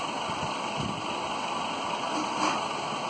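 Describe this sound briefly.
Steady hiss of background noise.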